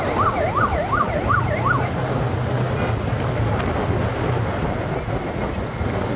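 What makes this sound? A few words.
siren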